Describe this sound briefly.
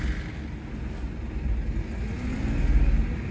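Scania K230UB OmniLink single-deck bus with a ZF Ecomat automatic gearbox accelerating, its whine rising in pitch as it gathers speed.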